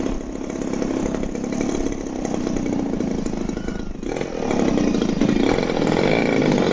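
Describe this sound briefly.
Happymodel Mantis 85 FPV micro quadcopter's motors buzzing in flight, changing with the throttle.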